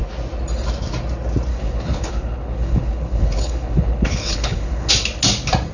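Hand-held kitchen spark lighter clicked repeatedly to light a gas stove burner: sharp clicks at uneven intervals, with a quick cluster near the end.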